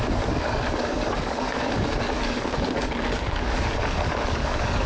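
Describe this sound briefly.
Mountain bike riding fast down a rocky trail: wind buffeting the microphone over the rattle and knocks of the bike and tyres on rock and loose ground.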